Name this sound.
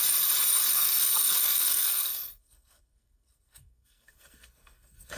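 air conditioner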